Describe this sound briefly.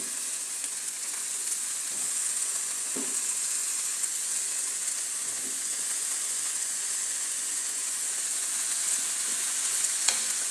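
Chopped cabbage, carrot and green pepper sizzling steadily in a hot nonstick pan while being stirred and turned with a wooden spatula.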